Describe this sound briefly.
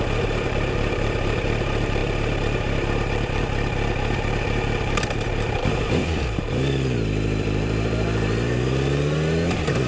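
Kawasaki Z900RS inline-four motorcycle engine idling steadily.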